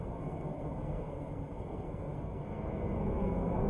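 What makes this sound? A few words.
road traffic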